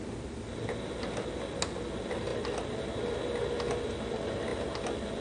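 Sailrite Leatherwork walking foot sewing machine, driven slowly by its servo motor and speed reducer, stitching and back-tacking the start of a seam through upholstery leather. A steady motor hum and a thin high whine that stops near the end run under a tick for each stitch, about two a second.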